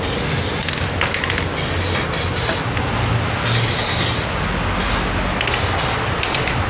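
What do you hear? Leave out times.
Aerosol can of spray grease hissing in a series of short squirts as the hub's splines are coated.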